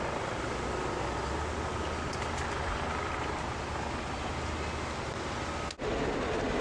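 Steady background roar from a nearby airfield, an even rushing noise of aircraft engines with no clear rhythm. It drops out briefly twice.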